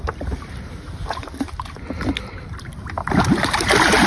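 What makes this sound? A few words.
water splash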